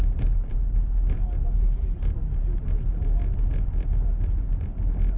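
Steady low rumble of a car's engine and road noise heard from inside the cabin while driving, with scattered light ticks.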